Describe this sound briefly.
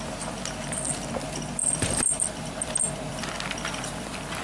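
Young ferret kits squeaking: short, very high-pitched squeaks at irregular intervals.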